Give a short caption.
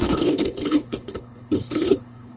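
Hard disk drive inside a Dell Dimension 4700 desktop seeking.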